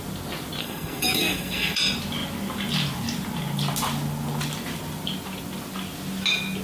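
Metal fork clinking against a ceramic bowl while eating. Two sharp clinks come a little over a second in, the second the loudest, and another clink comes near the end.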